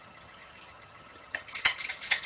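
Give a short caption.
Kitchen tongs being snapped open and shut, giving sharp clicks.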